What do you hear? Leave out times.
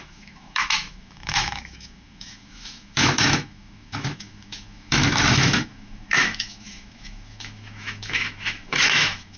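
Hard plastic Lego Duplo pieces being handled and pressed together: curved tube sections and block frames clacking and knocking, several sharper clacks with smaller ticks and rattles between.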